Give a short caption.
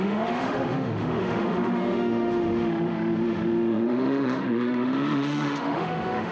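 Engines of GT and touring race cars at racing revs, more than one heard at once. The pitch climbs and drops again and again as the cars accelerate, change gear and brake.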